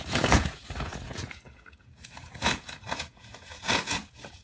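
Plastic mailer bag being torn open and crinkled by hand: irregular rustling with a few louder rips.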